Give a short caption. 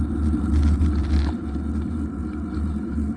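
Wind noise on the microphone of a camera riding on a moving bicycle, with scattered knocks and rattles.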